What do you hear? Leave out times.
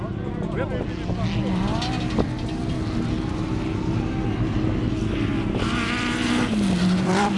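Several autocross special (buggy) race engines revving up and down as the cars accelerate and brake around a dirt track, their overlapping pitches rising and falling throughout.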